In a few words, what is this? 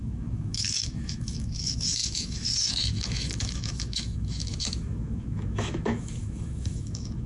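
necklace chain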